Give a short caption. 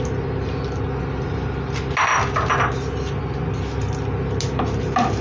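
Small hard seeds poured from a bowl into a metal kadhai.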